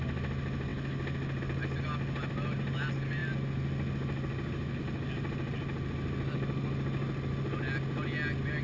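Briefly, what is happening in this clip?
Steady drone of a light helicopter's engine and rotor, heard inside the cabin.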